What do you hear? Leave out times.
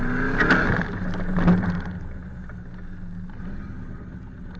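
Subaru Forester's flat-four engine running as the car crawls over rough ground, heard from outside the body near the rear wheel.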